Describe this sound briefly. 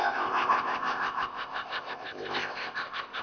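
Men laughing hard: loud, rapid, pulsing laughter in several long bouts.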